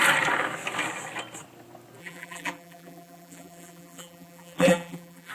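Chopped vegetables tipped and scraped by hand out of a stainless-steel mixing bowl into a cooking pot, a rustling clatter for about two seconds. About four and a half seconds in, the empty metal bowl is set down on the stovetop with a single ringing clink.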